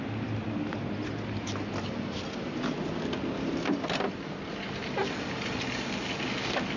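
Steady low background hum with a few sharp metallic clicks and knocks, the clearest pair about three and a half seconds in: the latch and sliding side door of a 1978 VW Westfalia bus being opened.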